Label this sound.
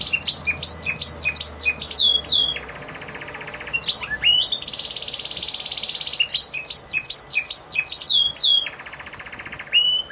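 songbird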